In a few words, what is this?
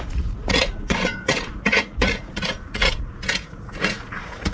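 shovel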